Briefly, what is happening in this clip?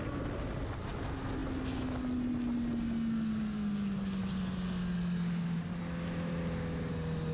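Honda sport bike's engine and wind rush at speed, heard from the rider's seat.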